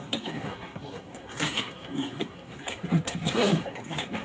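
People eating with their hands: irregular wet chewing and lip-smacking clicks, with small rustles of fingers working rice on a banana leaf.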